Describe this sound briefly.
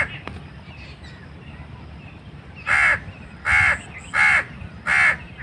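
A crow cawing over and over, harsh short caws mostly in quick runs of two to four with brief pauses between the runs.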